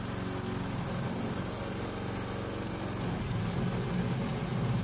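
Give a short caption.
Small engine of a tracked power barrow (mini dumper) running steadily as the machine is driven and its hopper tipped, growing slowly louder.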